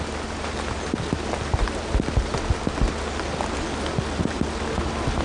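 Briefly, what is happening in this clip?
Light rain.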